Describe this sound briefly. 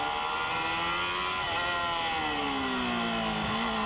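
Formula Student race car's engine heard from the car's own onboard camera while lapping. It revs up along the straights and drops in pitch when slowing for corners, rising and falling several times.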